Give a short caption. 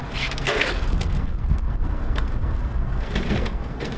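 Cases of 2-liter soda bottles being pulled from a delivery truck's side bays and set down in a stack: repeated knocks and clatters of plastic bottles and crates.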